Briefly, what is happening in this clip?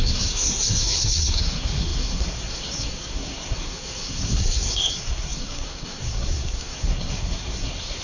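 Outdoor countryside ambience: birds chirping on and off over a steady, high insect trill.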